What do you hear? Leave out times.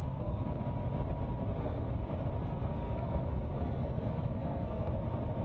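Shanghai Maglev train running at high speed, heard from inside the passenger cabin: a steady, loud low rumble of air and body noise, with a faint whine above it that sinks slowly in pitch.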